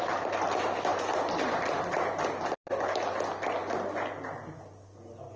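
Applause: many people clapping in a large room, with a brief audio dropout just past halfway, the clapping dying away about four and a half seconds in.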